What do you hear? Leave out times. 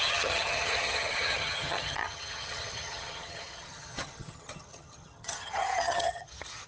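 Handheld electric stone cutter grinding through a granite slab along a curved cut, a loud, harsh hissing whine.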